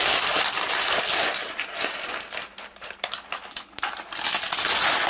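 Baking paper crinkling as it is lifted out of a pastry case, with baking beans clicking and rattling against each other, then a louder rush as they are tipped into a plastic tub near the end.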